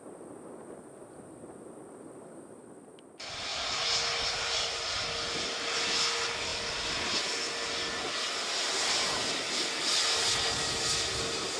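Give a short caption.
Jet airliner engines, loud, with steady whining tones over a dense rush.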